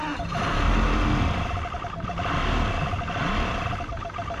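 Mercury boat engine running steadily just after being restarted on a makeshift replacement fuel line, with fuel still bleeding through; it gets a little louder about half a second in.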